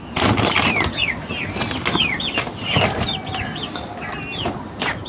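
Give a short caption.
Blankets and cloth covers rustling and flapping as they are pulled about over a chicken cage, with chicks cheeping and clucking throughout and a few sharp knocks.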